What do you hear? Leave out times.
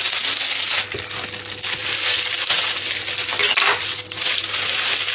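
Thin plastic produce bag crinkling and rustling as it is handled and opened around a bundle of green beans.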